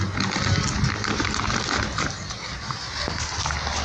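Plastic bag of small decorative pebbles crinkling and rustling as it is torn open and handled, with many light scattered clicks and one sharper click near the end.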